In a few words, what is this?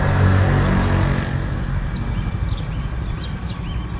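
vehicle engine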